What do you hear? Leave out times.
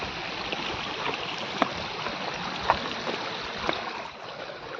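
Steady rush of running water in the wet-rice terraces.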